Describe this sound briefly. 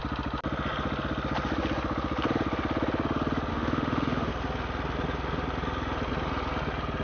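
KTM 690 Enduro R's single-cylinder four-stroke engine running with a steady pulse.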